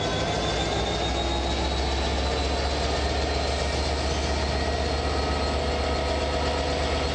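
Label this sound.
diesel locomotive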